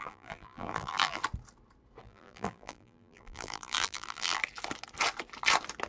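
Crinkly plastic wrapper of a trading-card mini box being torn open and pulled apart by hand, in irregular rustling bursts. The longest and loudest stretch runs from about three and a half to five and a half seconds in.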